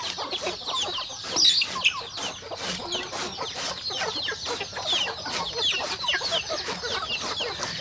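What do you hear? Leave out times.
A flock of chickens calling all at once: a dense, unbroken chorus of many short, high peeps and clucks.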